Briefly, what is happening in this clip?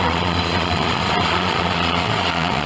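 Double-stack intermodal freight train rolling past: a steady rumble and rattle of the well cars' wheels on the rails, with a few brief high squeals.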